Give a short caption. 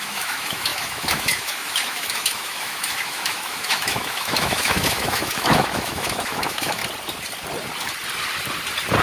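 Hailstorm with heavy rain: a steady dense hiss of rain, full of sharp ticks of hailstones striking the ground and nearby surfaces.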